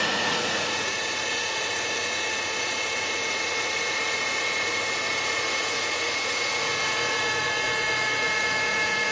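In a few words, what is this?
milling machine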